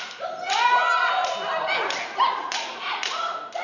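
A rapid, irregular series of sharp slaps, about two a second, with voices crying out between them.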